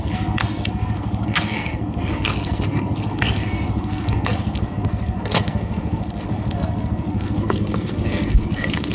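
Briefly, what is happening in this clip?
Hands squelching and digging through soft wet mud.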